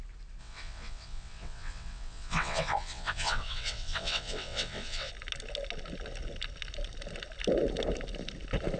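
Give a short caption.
Water sloshing and gurgling around an underwater camera, with many scattered sharp clicks and crackles.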